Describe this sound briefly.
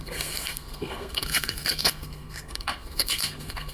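Cooked lobster shell cracking and crackling as it is pulled apart by hand and bitten, in several short bursts of sharp crackles.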